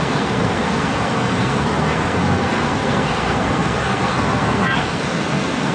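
Steady outdoor ambience with a low rumble, a few faint high chirps, and one short call about four and a half seconds in.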